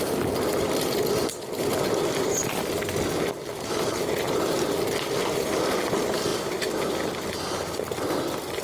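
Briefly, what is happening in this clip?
Mountain bike ridden off-road along a dirt woodland trail: steady tyre noise on the dirt with frequent knocks and rattles from the bike over bumps, and the rider breathing hard.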